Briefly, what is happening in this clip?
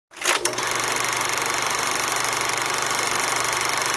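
Film projector running.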